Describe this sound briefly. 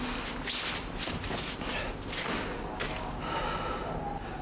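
A few faint knocks and clicks.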